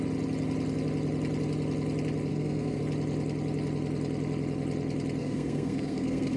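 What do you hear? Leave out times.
Chrysler 300C's 6.4-litre HEMI V8, with long-tube headers and a Corsa exhaust, idling steadily at the tailpipes with a deep tone.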